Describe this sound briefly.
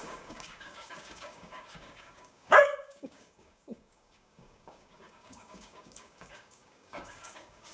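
Two dogs, a collie and a Belgian Tervuren puppy, at play: a few short barks and yips.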